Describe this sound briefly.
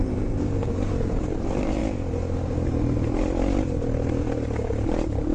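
Honda 400EX quad's single-cylinder four-stroke engine running under constantly changing throttle, its pitch rising and falling as it is ridden along a dirt trail.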